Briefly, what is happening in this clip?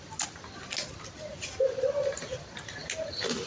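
Small plastic toy kitchen pieces clicking and clattering against each other and a hard tabletop as they are picked up and set down.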